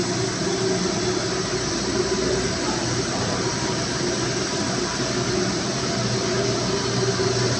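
Steady hum and hiss of running plant-room machinery in a building's pump room. It holds a constant level, with a bright hiss over several low steady tones.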